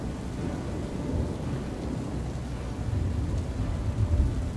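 Rain falling in a storm: a steady hiss, with low rumbles swelling about one and four seconds in.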